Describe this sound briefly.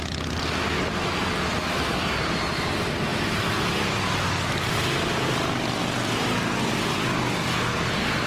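A group of Harley-Davidson V-twin motorcycles riding past on a highway, their engines building from a distant drone to the loud, steady sound of many bikes passing close.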